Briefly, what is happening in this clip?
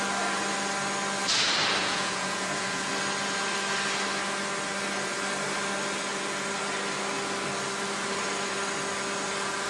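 Steady industrial machinery hum in a heavy-engineering shop.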